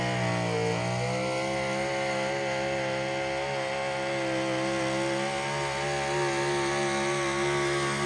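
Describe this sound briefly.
Engine of a pulling vehicle running hard at high revs, holding a steady pitch through a pull.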